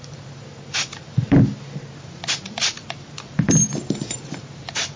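Several quick squirts from a spray bottle of gun-cleaning solvent, each a short hiss, onto disassembled pistol barrels and slides. A heavier thump about one and a half seconds in, as a part or the bottle is set down on the mat.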